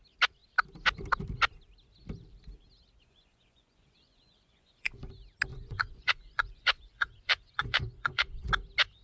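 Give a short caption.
Red-legged partridge calling.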